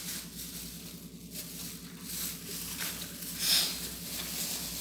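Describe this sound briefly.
Plastic bin bag rustling and crinkling in short swishes as it is handled and fitted into a plastic waste bin.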